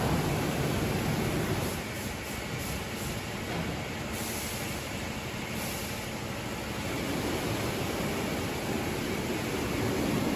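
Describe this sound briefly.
Automatic rollover car wash running: a large rotating brush scrubs over a car's body while water sprays, a steady rushing noise.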